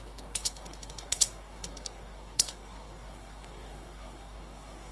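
Typing on a computer keyboard: a quick, irregular run of key clicks for the first two and a half seconds or so, ending with one sharper lone keystroke, then it stops.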